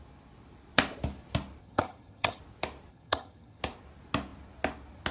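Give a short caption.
A cat's paws striking a glass pane.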